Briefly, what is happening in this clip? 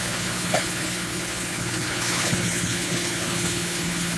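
Pieces of geera (cumin) turkey sizzling steadily in hot oil in a pot as they fry down (bunjay), with a few light clicks like a spoon against the pot. A steady low hum runs underneath.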